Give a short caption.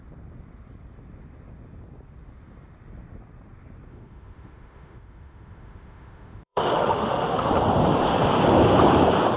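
Wind and water noise, with wind buffeting the microphone, from fast boats and sailboards on choppy water.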